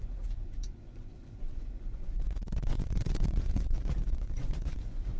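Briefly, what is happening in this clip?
An off-road vehicle driving over a rough dirt track: a loud, low rumble of engine and tyres with scattered knocks and rattles from the bumps.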